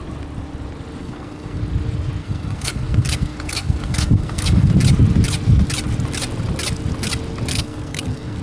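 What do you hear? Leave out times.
Grip of a Doppelmayr quad chairlift's chair running over a tower's sheave train.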